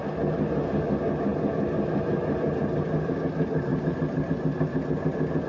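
Electric potter's wheel motor running steadily with a hum while wet clay is centered on the spinning wheel head.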